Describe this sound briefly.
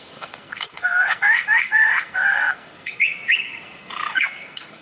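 Birds of paradise calling: runs of loud, harsh squawks and quick downward-sweeping notes, repeated several at a time with short pauses between runs.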